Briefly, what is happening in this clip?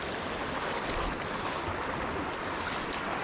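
Sea waves washing against the shore, with wind buffeting the microphone.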